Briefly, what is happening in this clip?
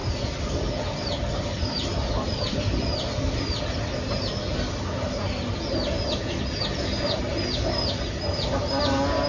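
Chickens calling.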